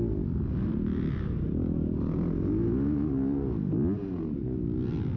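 Honda CRF250R four-stroke single-cylinder dirt bike engine, heard from a camera mounted on the bike. It revs up and down several times as the throttle is worked on and off through the track, over a heavy steady rumble.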